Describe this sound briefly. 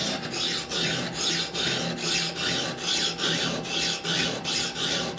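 A 220-grit sharpening stone on an Edge Pro guide rod is stroked back and forth along the edge of a steel poultry shear blade.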